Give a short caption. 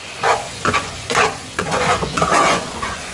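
Metal spoon stirring and scraping thick carrot halwa as it fries in ghee in a nonstick saucepan.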